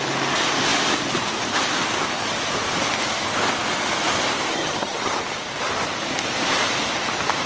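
Dry fallen leaves rustling steadily as a whitetail deer carcass is dragged over the leaf-covered forest floor, mixed with a person's footsteps in the leaves.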